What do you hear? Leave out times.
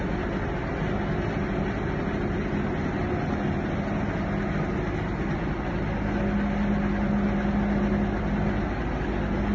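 Motor-driven soil grinding machine running, a loud, even mechanical rush with a low hum that swells and fades several times.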